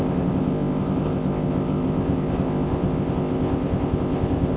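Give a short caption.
Airbus A320 cabin noise on the landing approach: the jet engines and rushing airflow make a steady, even low rumble.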